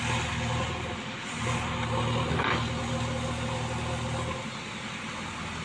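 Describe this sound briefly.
JCB 3DX backhoe loader's four-cylinder diesel engine running steadily while the machine, stuck in mud, works its backhoe arm against the ground, with several loud clanks and knocks from the arm and bucket.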